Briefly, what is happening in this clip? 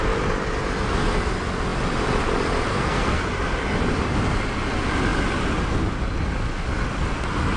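Small single-cylinder dual-purpose motorcycle running under way on the road, heard from the rider's position with steady road and wind noise; the engine note rises and falls briefly a few times.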